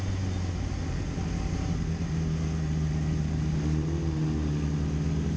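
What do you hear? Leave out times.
Kawasaki inline-four sportbike engine heard from the rider's seat at low road speed, the revs rising slowly and dropping back.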